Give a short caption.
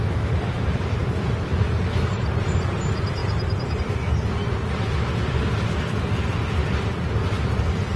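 Intermodal freight train's cars rolling past: a steady rumble of steel wheels on rail, with a few faint clicks.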